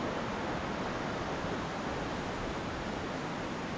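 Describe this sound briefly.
Steady rushing noise of sea surf mixed with wind buffeting the microphone.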